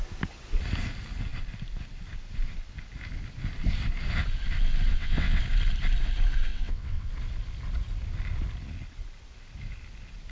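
Wind buffeting and handling noise on a head-mounted action camera while a spinning reel is cranked to bring in a hooked fish, with scattered clicks and knocks from the rod and reel.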